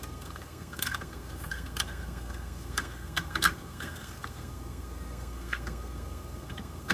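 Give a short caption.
Scattered light clicks and taps of metal tweezers and fingers against a Hubsan Zino drone's circuit board and plastic shell as the unscrewed main board is pried loose and lifted, over a faint steady low hum.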